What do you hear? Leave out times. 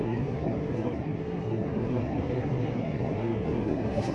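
Large ship's machinery running with a steady low drone, mixed with wind on the microphone.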